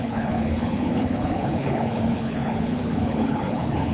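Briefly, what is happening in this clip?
Steady hum and hiss of an indoor exhibition hall's background noise, with no distinct event.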